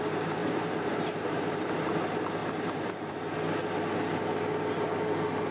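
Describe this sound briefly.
Upright bag vacuum cleaner's motor running steadily, with a constant hum over its airflow noise.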